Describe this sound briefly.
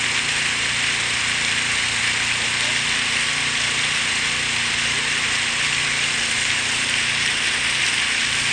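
Large fountain's water jets splashing steadily into the basin as an even hiss, over a low steady hum.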